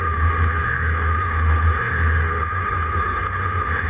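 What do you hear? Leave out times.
Motorcycle engine running on the move, with heavy wind rumble on the microphone.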